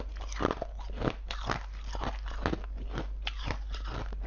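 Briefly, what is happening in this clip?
Chunks of ice being bitten and chewed close to the microphone: a dense, irregular run of crisp crunches and cracks that keeps going throughout.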